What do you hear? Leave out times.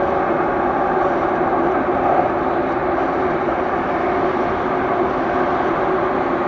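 A train running on the tracks, making a steady rolling noise.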